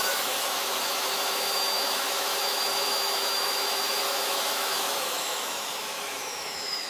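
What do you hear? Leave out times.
Table saw running and cutting repeated shallow rebate passes across a bundle of hardwood Merbau decking offcuts, the whine dipping briefly with each pass as the blade takes load.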